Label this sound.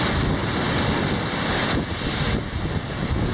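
ocean waves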